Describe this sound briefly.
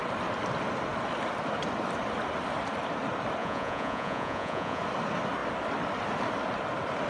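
A river's fast current flowing past the bank: a steady, even rush of moving water.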